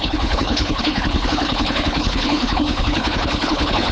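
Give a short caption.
Engine-driven mobile circular sawmill running steadily, its big circular blade ripping old coconut timber into planks and beams.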